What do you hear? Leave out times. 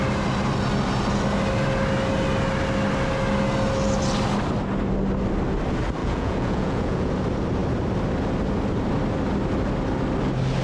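Sea-Doo Explorer Pro personal watercraft running fast across the lake: a steady engine and jet-pump drone over the rush of water and wind.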